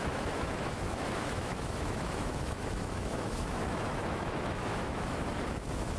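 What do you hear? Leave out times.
Steady, loud rush of a quadcopter drone's spinning propellers and the wind over its onboard camera's microphone.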